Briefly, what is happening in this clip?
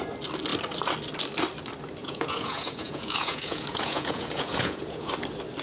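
Close-miked chewing and mouth sounds of a person eating French fries, with small crunches and clicks.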